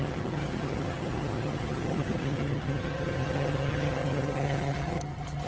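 Small diesel shunting tractor running with a steady low rumble as it slowly tows a cold steam locomotive. Thin steady squeals come in about halfway through and change pitch, and there are a few sharp clicks near the end.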